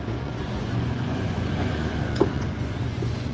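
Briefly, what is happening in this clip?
Steady low rumble of motor vehicle traffic.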